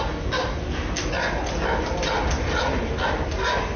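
Repeated short animal calls, two or three a second, with a few sharp clicks among them in the middle.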